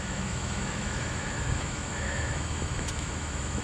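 Light scratching of a plastic scratcher tool on a scratch-off lottery ticket, with a steady high-pitched insect drone in the background and a faint click about three seconds in.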